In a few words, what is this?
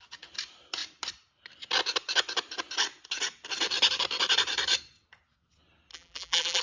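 metal file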